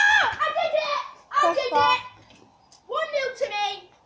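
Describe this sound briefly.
Children's high-pitched shouting and squealing in five or six bursts.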